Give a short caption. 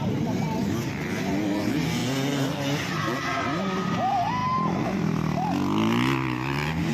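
Several motocross dirt bike engines revving up and down and overlapping as the bikes race over a dirt track, with a crowd's voices mixed in.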